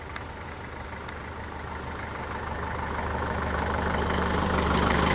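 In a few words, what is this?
truck engine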